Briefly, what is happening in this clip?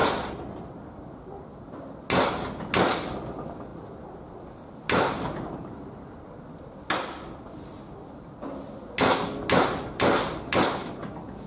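Steel hammer striking the steel shaft of an old screwdriver clamped upright in a bench vise: about a dozen sharp metallic blows at an uneven pace, each ringing briefly.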